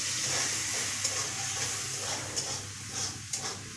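Wet spice paste of turmeric, salt and chilli powder mixed with water sizzling and hissing in hot oil in a kadai, strongest at first and easing off. A few taps of a spatula against the pan come in the second half.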